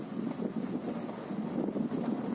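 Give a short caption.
Wind buffeting the phone's microphone: a steady, fluttering rumble, with a faint steady high hum underneath.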